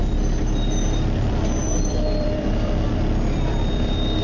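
Engine cooling fan of a Volvo B7TL double-decker bus running with a steady hoovering drone over the engine's low rumble, heard from inside the bus. The uploader describes it as random fan wailing, a fault that keeps the fan running whether or not the engine is hot.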